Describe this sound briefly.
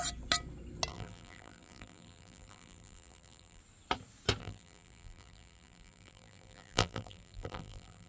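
Metal spoon knocking and scraping against a steel dish and aluminium mixing bowl.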